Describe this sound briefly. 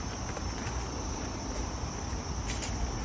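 Steady, high-pitched chorus of insects in summer woods.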